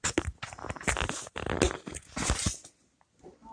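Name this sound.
handling noise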